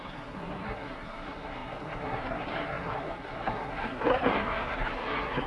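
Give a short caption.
Water splashing from a man swimming across a river while pushing a small log raft.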